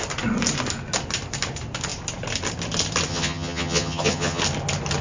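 Kettle-corn snack bag crinkling and crackling as it is handled and pulled open at the top, in a dense, irregular run of crackles.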